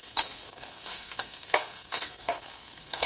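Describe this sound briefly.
Onions, garlic and red chilies sizzling in hot oil in a steel wok: a steady hiss.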